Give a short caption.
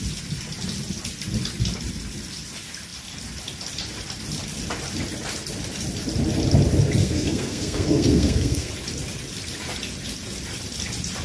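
Heavy rain falling steadily in a thunderstorm, with many close drops ticking.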